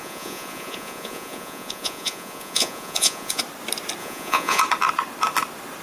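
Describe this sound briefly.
Scattered light clicks and taps of hands and pliers fitting and tightening a screw-mounted panel connector in a 3D-printed plastic case.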